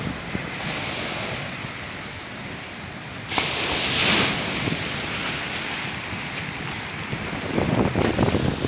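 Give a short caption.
Heavy ocean swell breaking and surf washing up the beach, with strong wind buffeting the microphone.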